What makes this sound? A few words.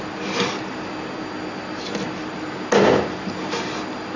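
kitchen knife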